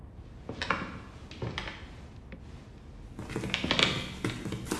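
Scattered soft knocks and thuds of people moving on a stage floor and climbing onto a wooden prop, over a low steady hum. The knocks come closer together in the last couple of seconds as more people walk on.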